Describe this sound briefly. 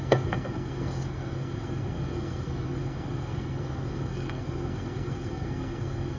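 Small airbrush compressor motor running with a steady hum. Two sharp clicks.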